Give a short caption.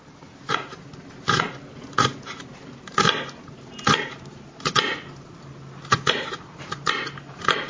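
Kitchen knife chopping a garlic clove on a wooden cutting board. A few separate sharp knocks come early.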